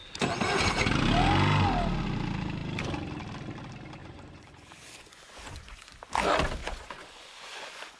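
A 25-horsepower outboard motor on a small jon boat starts up, its engine note rising and falling about one and a half seconds in, then running and fading away. A second short, loud noise comes about six and a half seconds in.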